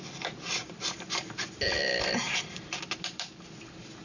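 Plastic sections of a portable hand-pump espresso maker being twisted shut: the threads rub with a short creak about one and a half seconds in, and there are several sharp clicks.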